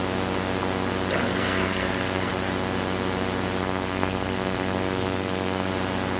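Steady hiss with a low, buzzing hum, the constant background noise of the room and sound system. A faint, brief sound comes about a second in.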